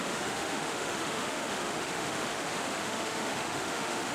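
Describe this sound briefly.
River rapids rushing steadily between boulders: a loud, even wash of white water.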